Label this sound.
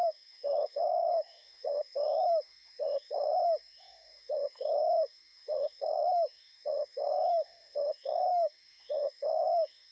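dove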